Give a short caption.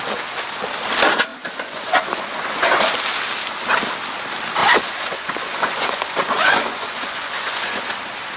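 Rustling and handling of a large fabric stuff sack, with dry leaves and grass crackling under hands and knees; irregular rustles and crackles.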